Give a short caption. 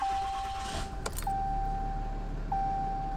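Keys click in the ignition.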